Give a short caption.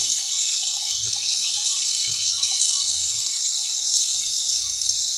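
Potatoes and onion-tomato masala gravy sizzling in a nonstick kadai: a steady high hiss as the masala fries down to a finished gravy.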